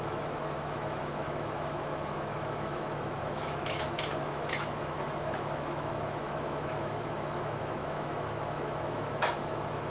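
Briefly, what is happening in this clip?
A steady low mechanical hum, like a running fan, with a few light clicks and taps as a comb and a flat iron are handled in the hair.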